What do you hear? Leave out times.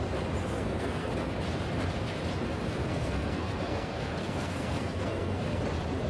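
Long CSX freight train rolling slowly past at a steady level, its steel wheels clicking and clacking over a brand-new track crossing.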